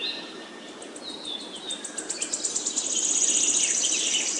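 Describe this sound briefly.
Songbirds singing: many quick chirps and warbling trills, overlapping almost without a break.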